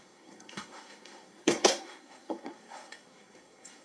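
Plastic plugs clicking and knocking at a wall outlet as a triple-tap adapter is pulled out and a right-angle plug is pushed in. The loudest is a sharp double click a little under two seconds in, followed by a few lighter clicks.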